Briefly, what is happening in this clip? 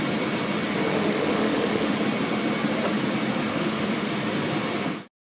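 Steady airliner cabin noise, the engines and air-conditioning running with faint steady tones over a constant rush.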